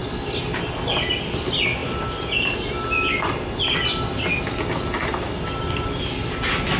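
Small birds chirping in short falling calls, mixed with scattered light clicks and taps of hand-tool work on the chainsaw's air filter nuts.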